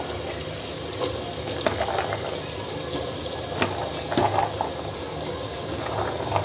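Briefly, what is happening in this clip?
Meat masala bubbling and sizzling in an open pressure cooker on the flame.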